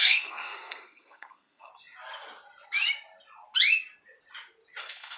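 Caged canary giving short rising calls: one at the start, then two close together about three seconds in.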